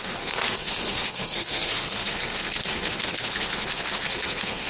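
Quick faint crackling and rustling of grass and ground litter as a gloved hand presses puffball mushrooms, bursting them into clouds of spores. A few thin high squeaks come in the first two seconds, and the crackling is thickest in the middle.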